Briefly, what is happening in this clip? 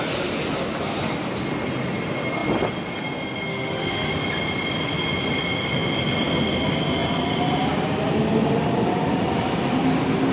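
Kawasaki–CRRC Sifang C151C metro train moving along the platform: a steady rumble of wheels on rail with high steady electrical tones from its traction equipment.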